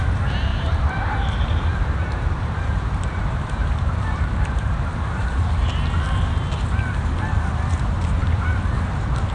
Riehl, Köln, Deutschland - in the Rhein meadows: sheep, geese, a shot
Cologne, sheep in the meadows at river Rhein near Muelheim, a couple of geese flying around, a sudden shot. traffic hum from then nearby bridges.
(LS5, Primo EM172 binaural)
10 September 2012, 19:20